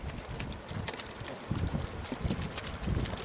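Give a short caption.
Live whiteleg prawns (Litopenaeus vannamei) flicking their tails in a heap in a plastic crate: many scattered sharp clicks and taps, with low wind rumble on the microphone.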